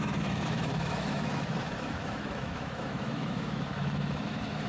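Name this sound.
vehicle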